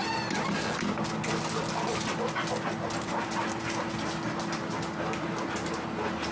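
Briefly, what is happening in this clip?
Retriever dog panting, a rapid run of soft breaths, over a faint steady low hum.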